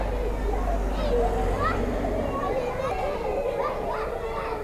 A school called école de Sart. Sounds are coming from very young children playing.